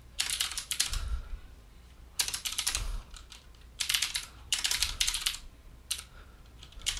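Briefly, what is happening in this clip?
Computer keyboard being typed on in quick bursts of keystrokes with short pauses between, as shell commands and file edits are entered.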